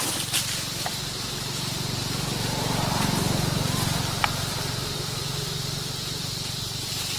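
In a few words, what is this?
ambience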